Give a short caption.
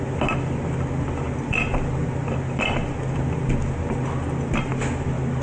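Wooden rolling pin working a sheet of puff pastry on a hard worktop: about six sharp knocks and clicks at irregular intervals as the pin is set down and pushed, over a steady low hum.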